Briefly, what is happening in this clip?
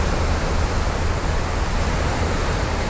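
Steady rush of wind on the microphone, with a deep rumble, mixed with the wash of surf on the beach.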